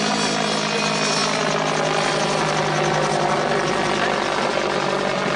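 Westland Whirlwind HAR.10 helicopter flying past, its Gnome turboshaft and main rotor making a loud, steady roar.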